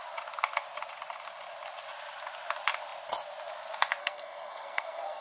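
Scattered light clicks and taps from a Phillips screwdriver and gloved hands working the plastic air box lid as its screw is driven in.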